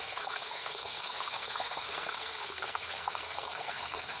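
River water running over stones: a steady rushing with many small trickling splashes.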